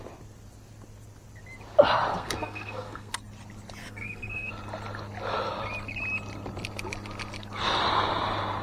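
Hooked bass splashing at the surface beside the kayak as it is brought in: a sudden loud splash about one and a half seconds in and more splashing later, near the end, over a steady low hum.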